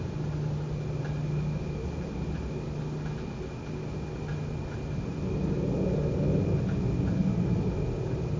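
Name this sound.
road traffic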